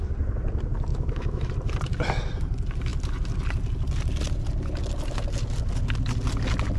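Clicks and rustling of a fish and a mesh keepnet being handled, its rope pulled through the hands, over a steady low rumble.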